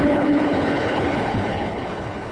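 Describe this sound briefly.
Electric freight locomotive hauling a train of car-carrier wagons passing close by.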